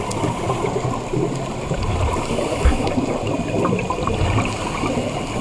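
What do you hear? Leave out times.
Muffled underwater rumble and hiss heard through a camera's waterproof housing, with the bubbling of a scuba diver's exhaled breath.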